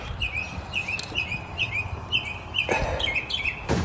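A small bird chirping: short, hooked chirps repeated about two or three times a second over a low steady hum, with a brief knock about three seconds in.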